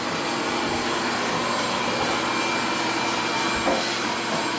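An electric motor runs steadily with a whirring, rasping noise. There is a short knock about four seconds in.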